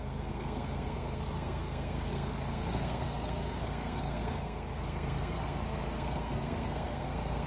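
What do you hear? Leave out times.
Air-cooled mud motor on a small duck boat running steadily under way.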